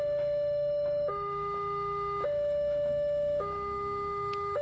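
Railway level-crossing warning alarm sounding as the crossing closes. It is a loud two-tone signal that switches back and forth between a higher and a lower note, each held a little over a second.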